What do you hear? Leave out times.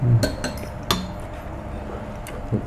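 Metal spoons clinking against ceramic soup bowls and plates while people eat soup, in scattered sharp taps.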